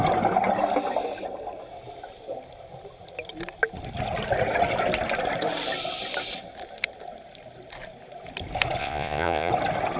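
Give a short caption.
Scuba diver breathing through a regulator underwater.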